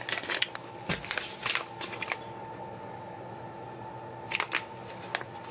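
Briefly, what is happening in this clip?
Thin plastic food packaging crinkling and rustling as it is peeled off a block of ground plant-based burger meat.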